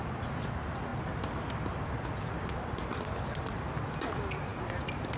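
Tennis court ambience: a steady low background hum with scattered sharp taps and clicks, about one or two a second at irregular spacing.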